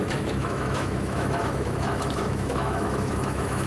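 A pineapple harvester with a conveyor boom running in the field: a steady engine hum under a constant clatter and rattle from the conveyor.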